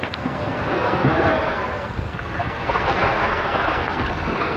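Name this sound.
wind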